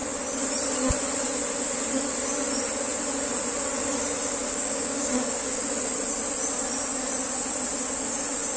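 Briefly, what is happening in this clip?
A colony of honeybees humming over the exposed top bars of an opened hive: a steady, even drone.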